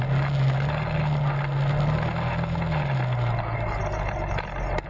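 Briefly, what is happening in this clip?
Quad (ATV) engine running as it is ridden along a bumpy trail.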